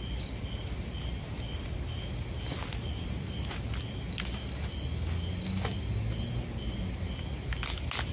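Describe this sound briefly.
Night insect chorus of the rainforest: crickets chirping with a steady, evenly repeating pulse over a low rumble.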